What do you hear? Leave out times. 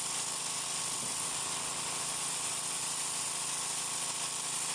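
Troy-Bilt 2200 psi pressure washer spraying concrete through an oscillating tip: a steady, loud hiss of the water jet on the pavement, with a faint steady hum beneath.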